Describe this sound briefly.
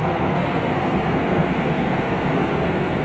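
Steady running noise inside a Tobu 9050 series train car in a subway tunnel: wheels rolling on the rails with a low rumble and an even, unchanging hum.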